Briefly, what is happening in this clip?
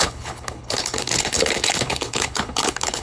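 Plastic shrink wrap crinkling and crackling as it is worked loose and peeled off a cardboard trading-card box.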